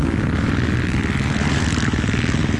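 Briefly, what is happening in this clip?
Motocross bike engine running hard, heard close from an on-board camera, with wind rushing over the microphone.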